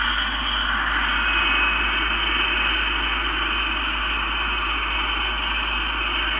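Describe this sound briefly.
BAC 221 slender-delta research aircraft's Rolls-Royce Avon turbojet running as the aircraft taxis on the runway: a steady rushing noise.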